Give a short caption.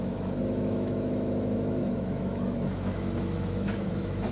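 Engine running steadily, with a few stacked tones whose pitch steps up and down now and then. A few short clicks sound over it.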